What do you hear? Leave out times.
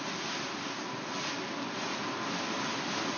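Steady hiss and hum of a restaurant kitchen, with a pan of water boiling on a lit gas burner.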